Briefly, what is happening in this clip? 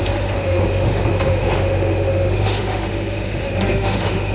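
Diesel engine idling steadily, with a constant whine above the low engine sound and a few light clicks.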